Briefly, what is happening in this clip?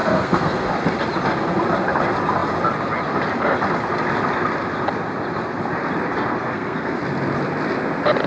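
Vintage streetcar rolling slowly through a track curve, its wheels clattering over the rails, mixed with street noise.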